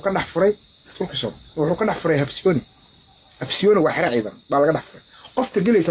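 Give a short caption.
A man talking in short bursts of speech over a constant high-pitched chirring of crickets.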